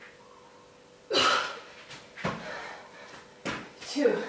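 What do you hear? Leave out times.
A woman breathing hard during jump lunges and burpees.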